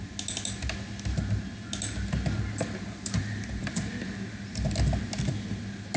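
Computer keyboard typing: sparse, quiet keystrokes, with a quick run of several taps about half a second in and then single taps spread out.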